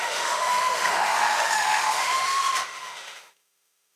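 Audience applauding, with voices cheering over the clapping; the sound cuts off suddenly about three and a half seconds in.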